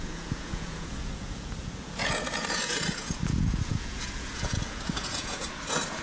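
A loose outdoor floor tile lifted by hand off its concrete slab, grating and scraping against the bare adhesive bed in a burst about two seconds in, then a few shorter scrapes and knocks. The tile comes away freely because it was bonded over only about a third of its surface. Wind rumbles on the microphone underneath.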